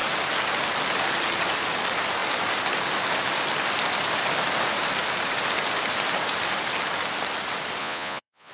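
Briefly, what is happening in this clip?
Steady rain falling on leafy plants, a dense even hiss.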